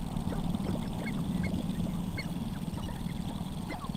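Sharp-tailed grouse calling on a lek: many short clucks and quick rising chirps scattered throughout, over a continuous low hum.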